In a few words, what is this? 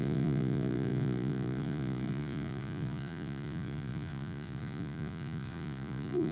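engine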